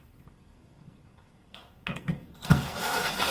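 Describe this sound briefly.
Ozito cordless impact driver driving two screws through a wooden bearing flange into a plywood wheel. Each time the motor spins up briefly.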